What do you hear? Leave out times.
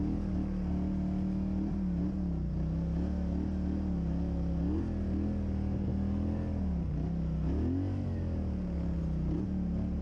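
A quad bike's engine running under changing throttle.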